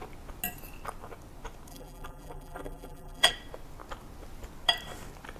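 A metal fork clinking against a glass serving bowl while scooping up salad: three ringing clinks, the loudest about halfway through, with smaller clicks in between.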